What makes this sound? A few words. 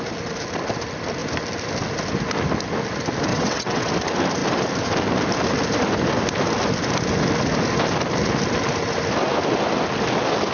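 wind noise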